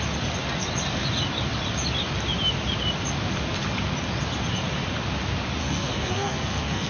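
Outdoor bankside ambience: a steady high-pitched insect drone over a low background rumble, with a few faint bird chirps about one and a half to two and a half seconds in.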